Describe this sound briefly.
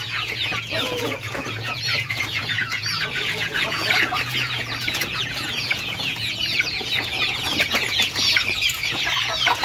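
A crowded flock of young poultry calling nonstop: many short, high-pitched calls overlapping with clucking.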